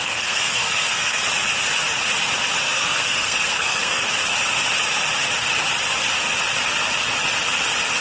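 Fountain jets splashing steadily into a shallow pool, a constant hiss of falling water that fades out near the end.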